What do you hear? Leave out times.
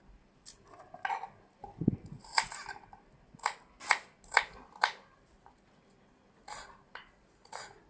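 Kitchen knife chopping onion on a wooden chopping board.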